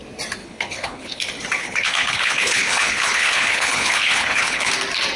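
Applause from a group of schoolchildren: scattered claps about half a second in, swelling into steady clapping, then thinning out near the end.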